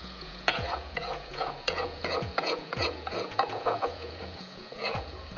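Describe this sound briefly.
Chopped onions, tomatoes and ground pepper sizzling in hot oil in a pot.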